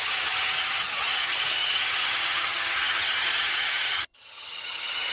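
Cordless drill with a long wood bit running steadily as it bores into a coconut palm's stem, heard faintly as a steady hiss with a thin whine. The sound cuts out abruptly about four seconds in, then fades back up brighter and hissier.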